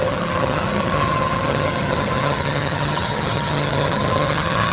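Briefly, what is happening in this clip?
Kubota M6040SU tractor's diesel engine running under load in a flooded paddy, growing steadily louder as it draws near, with a steady, slightly wavering whine over the engine's rumble.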